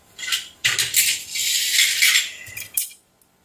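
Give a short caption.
Metal parts and a circuit board being handled on a workbench: scattered clinks, scrapes and knocks.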